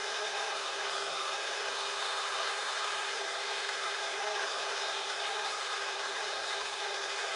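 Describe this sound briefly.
Small electric motor of a Huina 1/14 RC concrete mixer truck whining steadily as it turns the mixing drum.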